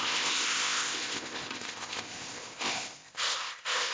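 Expanded clay pellets poured from a plastic bag into a plastic plant pot: a dense, continuous rattle of the pebbles hitting the pot bottom and each other, breaking into a few short rattles near the end as the last pellets go in and are spread.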